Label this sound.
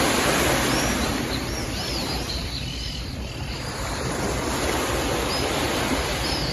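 sea waves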